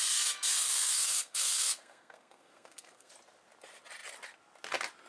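Aerosol brake cleaner sprayed onto a new brake rotor in three hissing bursts over about two seconds, cleaning off grease. Then a few faint knocks near the end.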